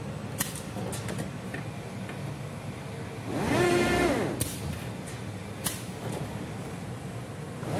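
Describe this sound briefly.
FB1000 semi-automatic assembly machine running: a steady hum.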